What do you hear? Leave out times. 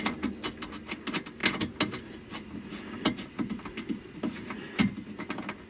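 Irregular small metallic clicks and clinks of a nut, lug and hardware being fitted and tightened by hand onto the positive DC input terminal stud of a power inverter.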